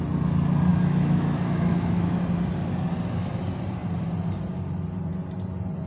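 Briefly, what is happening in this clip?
A motor vehicle's engine swelling and fading as it passes, over a steady low hum.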